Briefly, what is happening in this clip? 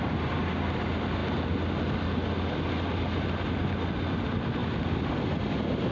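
Wind rushing over the microphone of a moving vehicle, over a steady low hum of the vehicle and road.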